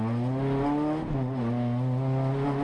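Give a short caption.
Engine of a Renault Mégane class A7 rally car heard from inside the cabin at full stage pace. It revs hard, its pitch climbing through each gear and falling back on every shift and lift, over and over without a break.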